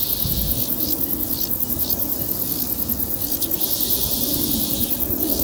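Insects in the meadow grass chirring steadily: a fast-pulsing, high-pitched buzz.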